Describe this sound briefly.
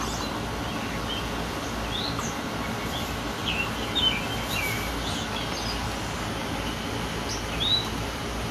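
Small birds chirping in short, scattered calls over a steady low background rumble.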